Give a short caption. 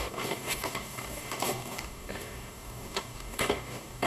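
Scattered sharp clicks and light taps from small objects being handled by hand, about seven of them, irregularly spaced.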